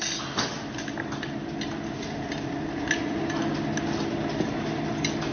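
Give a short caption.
Sheet-metal forming machine running with a steady hum while metal duct rings are worked and handled.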